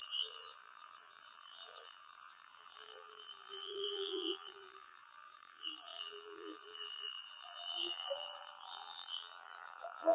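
Crickets trilling without a break, a steady high-pitched buzz.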